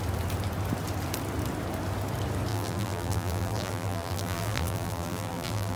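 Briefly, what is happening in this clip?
Falling wet snow and sleet pattering steadily on the yard and plants, with scattered light ticks, over a low steady rumble.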